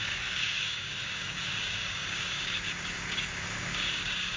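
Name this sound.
motorcycle engine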